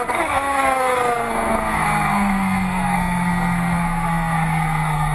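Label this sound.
motorcycle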